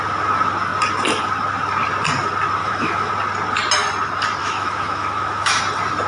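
Metal spoon clinking and scraping against a glass bowl while eating: about six sharp clinks, two close together about three and a half seconds in, over a steady background hum.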